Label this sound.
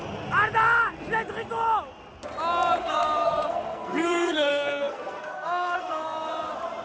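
crowd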